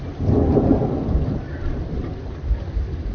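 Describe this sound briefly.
Thunderstorm: heavy rain falling steadily, with rolls of thunder.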